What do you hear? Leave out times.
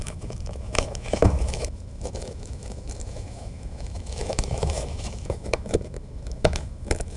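Small pieces of adhesive-backed hook-and-loop (Velcro) strip being handled, with backing peeled off, light rustling, and scattered small clicks and taps.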